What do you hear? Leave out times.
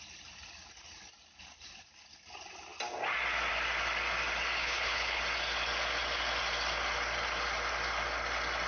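Pacific Hydrostar 1 HP electric well water pump running with water rushing through its PVC plumbing.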